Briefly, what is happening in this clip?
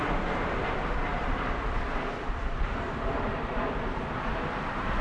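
Jet airliner engine noise, a steady rushing sound with a deep rumble that grows gradually louder.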